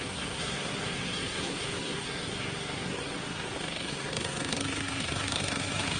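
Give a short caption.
Gas engine of an MTD 20-inch walk-behind lawn mower running steadily as the remote-controlled mower drives across the grass.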